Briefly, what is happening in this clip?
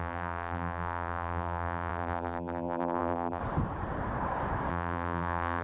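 Motorway traffic: tyre noise and engines of lorries and cars driving past, the noise swelling several times as vehicles go by.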